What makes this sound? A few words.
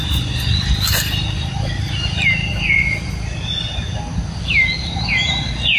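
bird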